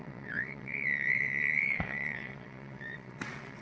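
A firework's high whistle, holding one wavering pitch for about a second and a half, then a sharp crack about two seconds in and a shell burst shortly after.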